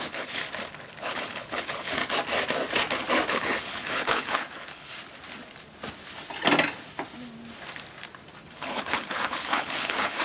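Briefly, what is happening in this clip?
A knife sawing and scraping through a tape-wrapped cardboard parcel, with the plastic and paper wrapping rubbing and tearing. The scratching comes in long stretches with short pauses, and there are a couple of sharp knocks later on.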